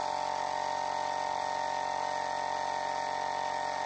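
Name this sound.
air compressor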